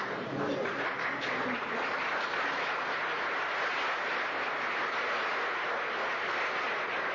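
Audience applauding and cheering, a steady dense roar of noise.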